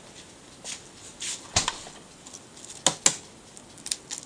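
Several short clicks and knocks, loudest about two and three seconds in, as a stainless steel mixing bowl with a spoon in it is shifted on the counter.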